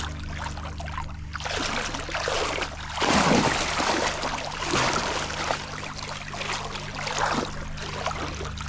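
Legs wading through shallow lake water, splashing and sloshing with each step, loudest about three seconds in.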